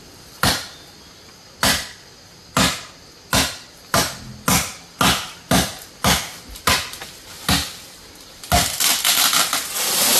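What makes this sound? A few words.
wood chopping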